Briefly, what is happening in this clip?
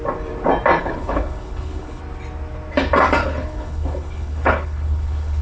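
Knocks and clunks of an intake manifold being set down and seated on the engine.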